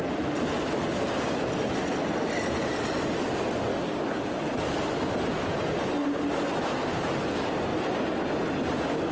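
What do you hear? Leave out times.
Norfolk Southern freight train passing at speed.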